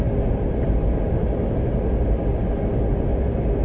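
Semi-truck driving at highway speed, heard from inside the cab: a steady low engine drone mixed with road and wind noise.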